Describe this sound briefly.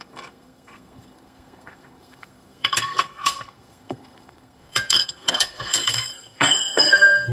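Small metal clicks and ticks as a crankshaft installer's threaded rod is screwed onto the crankshaft end.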